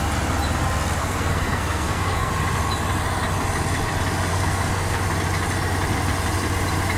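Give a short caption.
Diesel engines of crawler dozers running steadily while they push and level loose dirt, a constant low hum with a clattering edge.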